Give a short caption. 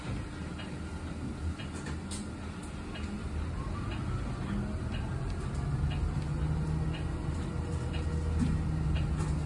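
Cabin of an electric city bus on the move: steady running and rattling noise with a constant hum.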